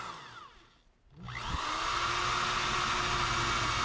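Cordless drill drilling a pilot hole into the underside of a car: a short whir that fades out, then about a second and a half in the motor spins up with a rising whine and runs steadily at full speed.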